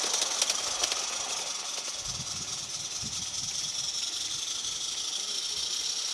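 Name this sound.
model steam locomotive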